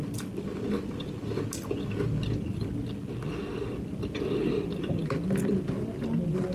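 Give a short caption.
A person chewing a mouthful of mint chocolate Drumstick cereal (cocoa nuggets and crispy cone pieces) in milk, with scattered small crunches.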